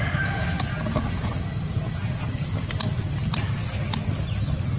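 Steady high-pitched drone of insects, with three sharp clicks about half a second apart, around three to four seconds in.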